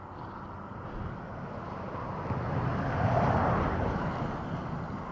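A steady rushing noise that swells about three seconds in and then eases off: a vehicle passing on the road over the bridge.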